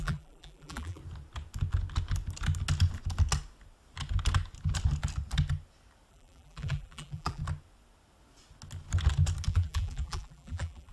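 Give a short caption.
Typing on a yellow large-print computer keyboard: bursts of rapid keystrokes, each click with a dull thud beneath, about six bursts broken by short pauses.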